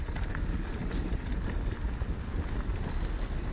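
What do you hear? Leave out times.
Mountain bike riding a rough dirt trail: tyres rolling over dirt and rock with frequent rattles and knocks from the bike, under steady wind buffeting on the microphone.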